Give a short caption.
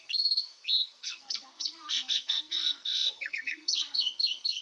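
Asian pied starling singing: a long, fast run of varied whistles and chirps in quick succession, broken by a few short pauses.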